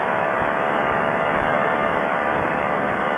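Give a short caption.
Quicksilver ultralight's engine and propeller running steadily in low-level flight, heard from on the aircraft with a wash of wind noise over it.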